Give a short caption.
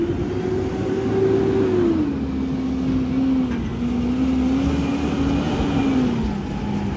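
Mack LR automated side-loader garbage truck running on natural gas.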